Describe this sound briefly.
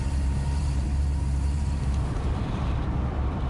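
Car engine and road noise heard from inside the cabin while driving: a steady low rumble.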